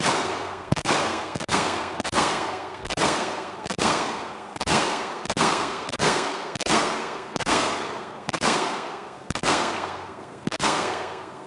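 FN Five-seveN pistol firing 5.7×28mm rounds in a fast, steady string of shots, about one and a half a second, each with a ringing echo from the indoor range.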